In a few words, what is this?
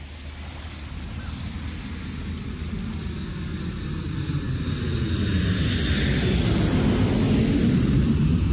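engine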